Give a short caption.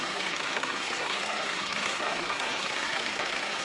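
Steady drone of an idling heavy truck engine, likely the fire ladder truck, over street noise.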